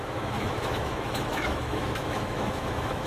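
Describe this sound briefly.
Steady running noise of a small ride train heard from aboard: a low engine hum and rolling rumble.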